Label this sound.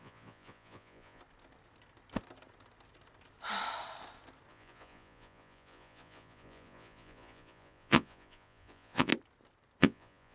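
remote control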